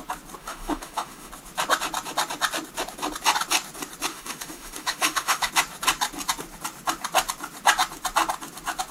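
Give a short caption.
Wooden stylus scratching the black coating off a scratch-art sheet: runs of rapid, short scraping strokes with brief pauses between them.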